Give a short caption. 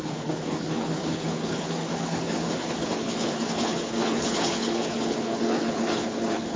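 Inside a moving trolleybus: the electric traction motor whines in a few steady tones over road rumble, while the body rattles and knocks on the bumps.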